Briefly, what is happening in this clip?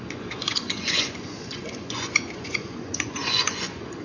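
Metal spoon cracking through the broiled, caramelized turbinado sugar crust of a crème brûlée and scraping and clinking against the ceramic ramekin: several short scrapes and clicks.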